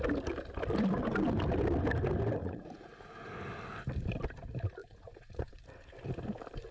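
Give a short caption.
Muffled underwater water noise as a diver goes under with the camera.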